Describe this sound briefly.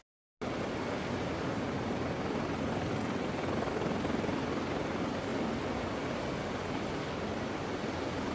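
CH-53E Super Stallion helicopters running on the ground, a steady rush of turbine and rotor noise.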